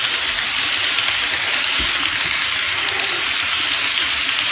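Model freight train running along the track: a steady hiss with light, irregular clicking.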